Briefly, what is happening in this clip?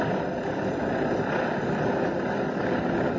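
Chakri, a ground-spinner firecracker, spinning on a thali: a loud, steady hissing rush of burning powder and spraying sparks.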